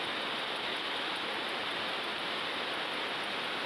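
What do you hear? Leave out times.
Steady rushing hiss of water picked up through an underwater fishing camera's housing.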